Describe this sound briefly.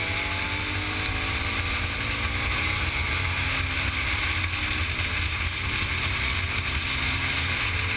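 Motorcycle engine running at road speed, its note rising and falling again and again, under steady wind rush on the microphone.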